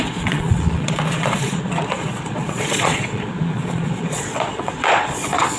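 Handling noises: light clicks and taps as a plastic tray, a paintbrush and a metal poster-colour tin are picked up and moved, with a sharper clatter of clicks near the end as the tin's metal lid is opened. A faint steady low hum runs underneath.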